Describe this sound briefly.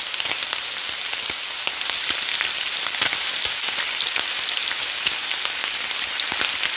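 An egg frying in a pan: a steady, high sizzle with frequent sharp pops and crackles scattered irregularly through it.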